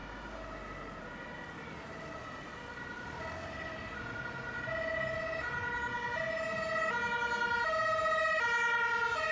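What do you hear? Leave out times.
Several German emergency vehicles passing with two-tone Martinshorn sirens sounding, the sirens overlapping out of step.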